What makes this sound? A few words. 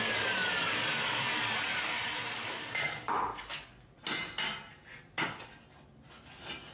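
angle grinder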